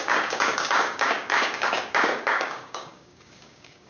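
Audience applause, led by one pair of hands clapping close by at about four claps a second, dying away about three seconds in.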